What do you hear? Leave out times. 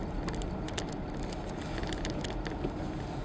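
Car driving on snow-covered streets, heard from inside the cabin: steady engine and tyre noise.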